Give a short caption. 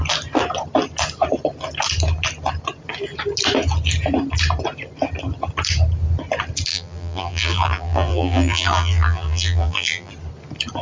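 Close-miked eating sounds: a man chewing noodles eaten by hand, with many short wet mouth smacks and clicks.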